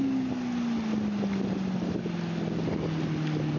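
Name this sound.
motorboat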